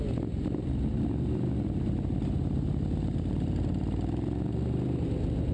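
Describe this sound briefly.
Motorcycle engines riding off in a group: the near bike's engine pulls away and picks up speed.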